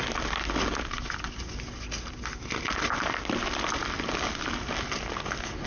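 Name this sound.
cornstarch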